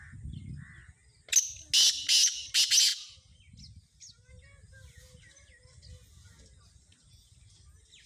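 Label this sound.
francolin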